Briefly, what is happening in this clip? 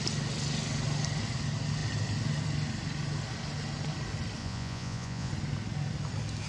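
A steady low hum like an engine running.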